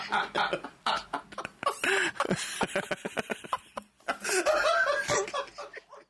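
Men laughing hard in breathy bursts and chuckles.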